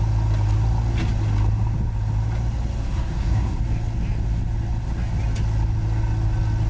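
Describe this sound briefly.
Diesel engines running steadily at idle: the Mahindra Arjun 555 DI tractor's four-cylinder diesel close by, with the JCB backhoe loader's engine behind it as it loads soil into the trolley.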